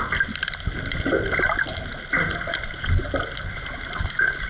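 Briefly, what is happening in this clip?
Underwater sound picked up by a GoPro in its housing below a pier: a low rumble of moving water with frequent irregular clicks and crackles.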